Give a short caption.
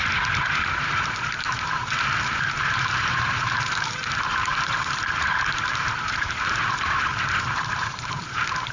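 Gusting wind buffeting the microphone.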